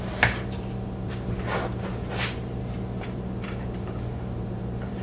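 A 12-inch subwoofer being handled and set down on a car's fibreboard rear deck: a sharp knock about half a second in, then two short scraping rustles, over a steady low hum.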